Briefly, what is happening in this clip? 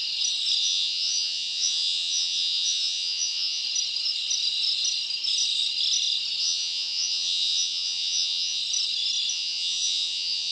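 A dense, steady chorus of insects trilling and chirping high in pitch, with fine rapid pulsing and nothing lower beneath it.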